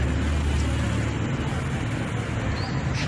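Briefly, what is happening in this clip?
Traffic noise on a town street: a steady low rumble of motor vehicles, with mototaxis and motorcycles passing.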